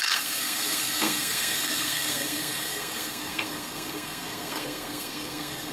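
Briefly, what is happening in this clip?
Marinated pork cooking in a pot on a gas stove: a steady sizzling hiss.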